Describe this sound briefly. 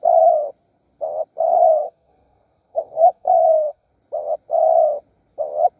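Spotted dove cooing over and over: short, low, hollow notes in quick groups of two or three, repeating steadily with brief gaps.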